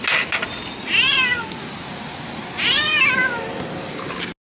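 A stranded cat meowing twice, about a second and three seconds in, each cry rising then falling in pitch. Two sharp clicks sound near the start.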